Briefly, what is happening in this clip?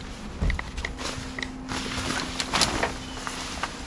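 Handling noises as a boat's canvas cover is pulled back and a fibreglass hatch is opened: rustling, scattered knocks and footsteps.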